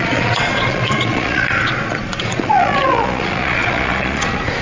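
A few crisp crunches of someone chewing krupuk crackers, then, about three seconds in, a short, soft, falling meow from a begging kitten.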